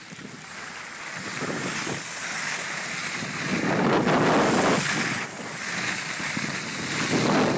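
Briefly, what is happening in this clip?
Wind buffeting the microphone in loud, irregular surges while skiing downhill, over a steady hiss of skis sliding on snow.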